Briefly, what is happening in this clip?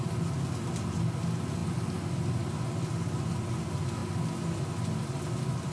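French fries deep-frying in a wire basket of hot oil: steady sizzling and bubbling over a low, even hum.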